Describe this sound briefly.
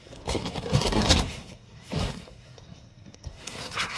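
Nylon pop-up cat tunnel rustling and scraping in irregular bursts as a cat scuffles and paws inside it and a hand presses on the fabric.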